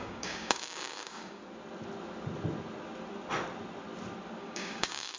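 MIG welder tacking a new steel sill panel, the arc crackling and hissing in a few short bursts of about a second or less, each starting with a sharp snap as the arc strikes.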